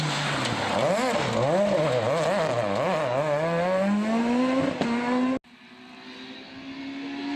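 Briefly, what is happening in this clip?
Peugeot 207 S2000 rally cars' naturally aspirated 2.0-litre four-cylinder engines driven flat out, the revs climbing and dropping repeatedly through gear changes and lifts for corners. Three separate passes cut together, each cut off abruptly.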